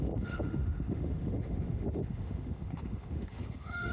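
A large bird gives short, honking calls, one about half a second in and another near the end, over a steady low rumble.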